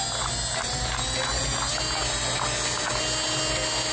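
Cordless nail drill (e-file) running as a faint steady motor whine that rises slightly in pitch as it is turned up to speed, with light scattered clicks.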